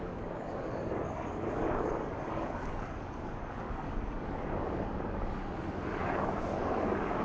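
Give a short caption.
Bell AH-1Z Viper attack helicopter flying past low, its twin turboshaft engines whining steadily over the beat of the four-blade main rotor.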